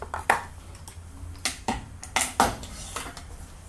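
Sharp metallic clinks and knocks, about six of them, as steel die parts of a bullet-seating press are handled and set back into the press, over a steady low hum.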